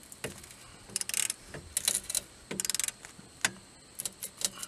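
Ratchet wrench with a 13 mm socket clicking in several short rapid runs on its back-strokes, turning the bottom nut off a car's sway bar link, with a few single clicks between.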